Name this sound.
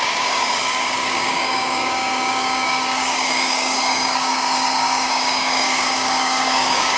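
hair dryer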